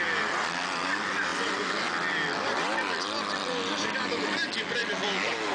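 Motocross bikes racing on a dirt track, several engines revving up and down and overlapping as the riders accelerate and take jumps.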